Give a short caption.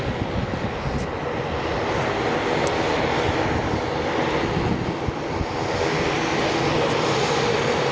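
Twin Pratt & Whitney PT6A turboprop engines of a Beechcraft King Air running at taxi power, a steady whine over a propeller hiss.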